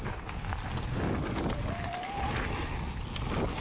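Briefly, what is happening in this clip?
Wind buffeting the camera microphone, mixed with the rumble of mountain-bike tyres rolling over loose gravel on a fast descent. A few short rising whines break through now and then.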